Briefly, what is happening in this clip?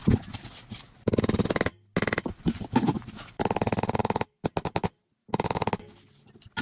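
Roll pin being fitted into the grip of a Taurus 856 revolver: several short bursts of rapid scraping and clicking, with pauses between.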